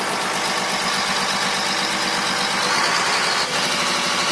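A riverboat's generator-set engine, just started from its control box, running steadily at idle with an even, fast pulsing beat.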